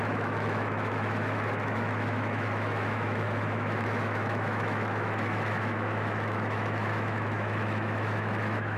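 Steam locomotive blowing off steam: a loud, steady hiss over a constant low hum.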